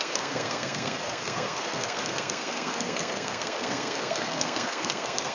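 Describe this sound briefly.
Steady rain falling, an even hiss with scattered sharper taps of single drops.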